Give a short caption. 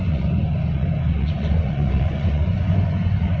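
Steady low diesel engine rumble from ships under way: the container ship and the pilot boat running fast alongside it.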